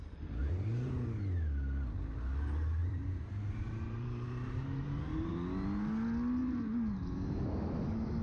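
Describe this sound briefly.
2001 Suzuki Bandit 600's inline-four engine under way, accelerating through the gears.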